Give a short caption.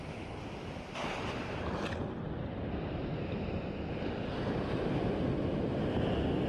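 Ocean surf washing in shallow water, swelling louder and easing off as the waves come and go, with wind buffeting the microphone. A few brief knocks stand out.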